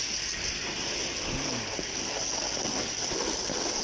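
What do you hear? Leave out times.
A garden hose spray nozzle jets water onto the hull of an aluminum Lund boat and its trailer. It makes a steady hiss with irregular louder splashes as the stream sweeps across the metal.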